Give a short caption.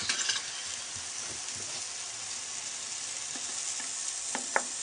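Waffle batter sizzling faintly as it is poured into a hot, oiled cast-iron waffle iron, with a few light clicks scattered through.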